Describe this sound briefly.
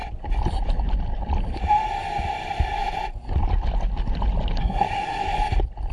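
A diver breathing through an underwater breathing regulator.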